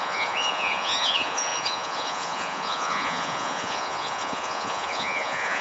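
Horse trotting on a sand arena, its hoofbeats soft and muffled over a steady outdoor hiss, with a few high chirps about half a second in and again near the end.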